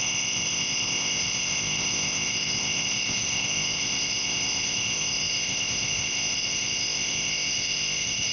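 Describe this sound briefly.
A night chorus of crickets and katydids (cha-chas): a steady, continuous trilling in several high pitches.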